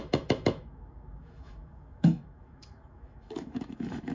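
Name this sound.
spoon and jar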